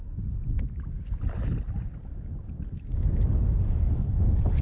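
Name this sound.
wind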